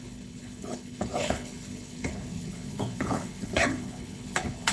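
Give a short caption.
Steel spoon stirring and scraping a dry, crumbly gram-flour (besan) mixture as it roasts in an aluminium pan, with irregular clinks of the spoon against the pan, over a steady low hum.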